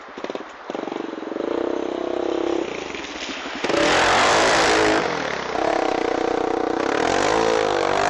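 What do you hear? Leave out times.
Sport quad's single-cylinder four-stroke engine under hard riding, revving up and dropping back over and over as the rider accelerates, shifts and lets off.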